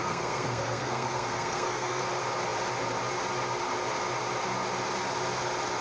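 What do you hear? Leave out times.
Steady hiss with a constant hum in a classroom, unchanging throughout.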